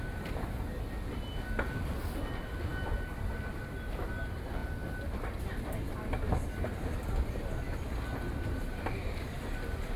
Taipei Main Station, Taipei city, Taiwan - SoundWalk